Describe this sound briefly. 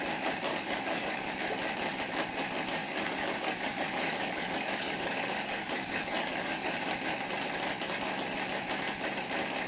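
Seidel 7-70 seven-cylinder 70cc four-stroke glow radial model engine running steadily, its speed unchanging throughout.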